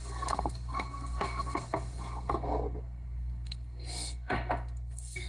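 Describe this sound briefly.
Sugar poured from a glass bowl into a stainless steel stand-mixer bowl: a soft rustle of sugar sliding out and about half a dozen sharp knocks and clinks as the glass bowl is tapped against the rim to empty it.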